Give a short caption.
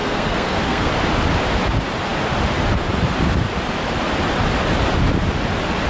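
Loud, steady rush of water pouring down a sloped concrete dam spillway into a muddy river, with gusts of wind thumping on the microphone.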